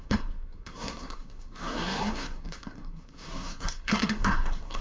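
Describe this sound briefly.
Cardboard shipping case being opened by hand: packing tape torn off and cardboard flaps and inner cases scraped, rubbed and knocked as they are pulled out, in irregular strokes with a few sharp knocks.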